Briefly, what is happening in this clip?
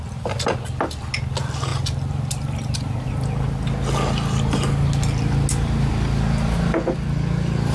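Scattered clinks and knocks of spoons and chopsticks against porcelain pho bowls as people eat, over a steady low hum.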